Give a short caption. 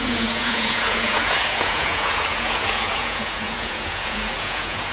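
Hornby Class 47 model locomotive and five coaches running on model railway track.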